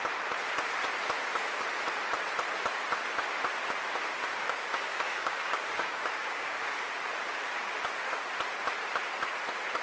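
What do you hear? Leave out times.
A large audience applauding in a concert hall, steady and sustained, with louder claps falling into an even beat through much of it.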